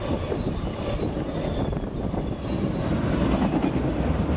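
Intermodal freight train's well cars, loaded with containers and trailers, rolling past: a steady low rumble with the wheels clacking over the rail joints.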